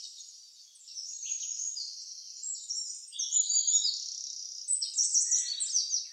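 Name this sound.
birds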